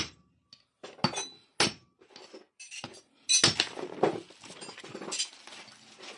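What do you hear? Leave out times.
Club hammer striking a steel shaft and pipe drift to drive a ball bearing onto a harvester tension-roller shaft.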